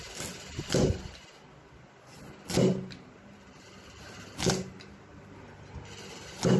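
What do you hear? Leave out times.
Cleaver chopping through a carrot into a thick wooden chopping block.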